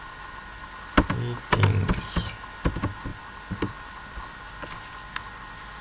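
Computer keyboard being typed on: an irregular run of key clicks, bunched together about one and a half seconds in, then sparser, over a faint steady electrical hum.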